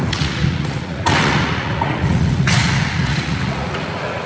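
Inline skate wheels rumbling on a wooden sports-hall floor, with sharp clacks of hockey sticks striking, the loudest two about a second in and near three seconds in, each echoing in the hall.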